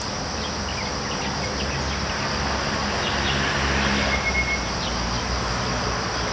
Taomi River, 南投縣埔里鎮桃米里 - Birds singing
Birds singing
Zoom H2n MS+XY
Puli Township, 桃米巷29-6號, 7 October 2015, 06:30